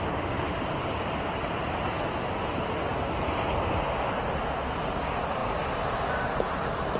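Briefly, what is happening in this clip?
Steady roar of freeway traffic on wet roads in the rain.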